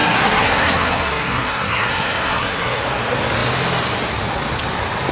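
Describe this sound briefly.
Road traffic.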